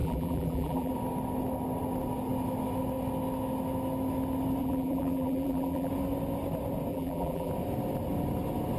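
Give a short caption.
BMW Z4's engine running hard at speed, its note held fairly steady for a long stretch.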